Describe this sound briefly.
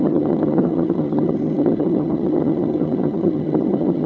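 Space Shuttle Endeavour's launch rumble during ascent, a steady roar with scattered crackle, heard through a television's speaker.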